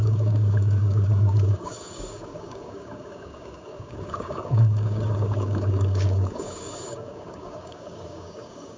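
Scuba diver breathing through a regulator underwater: two exhalations, each a loud low rumble of bubbles lasting nearly two seconds and about five seconds apart, with a short hissing inhalation after each one.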